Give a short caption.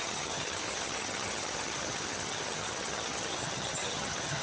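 Insects chirping.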